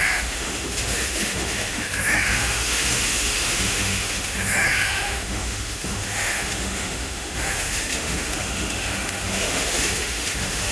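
Sea water lapping and splashing close by, rising in surges every couple of seconds.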